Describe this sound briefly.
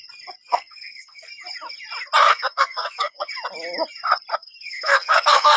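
Domestic chickens clucking and calling in repeated bursts, with a rooster crowing among them, over a steady high-pitched whine.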